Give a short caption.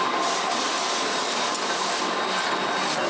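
Forging shop din around a mechanical forging press, a loud steady machinery noise with a faint steady hum.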